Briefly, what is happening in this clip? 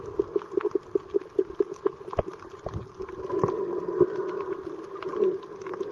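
Underwater water noise as heard by a submerged camera: gurgling and bubbling with many sharp clicks over a steady hum.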